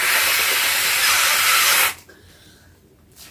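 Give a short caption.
A plastic beach ball being blown up by mouth.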